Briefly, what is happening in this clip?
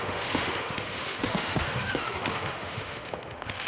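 Fireworks display: aerial shells and firecrackers bursting in rapid, irregular sharp bangs over a continuous din.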